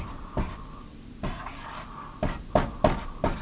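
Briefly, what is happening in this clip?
Dry-erase marker drawing on a whiteboard.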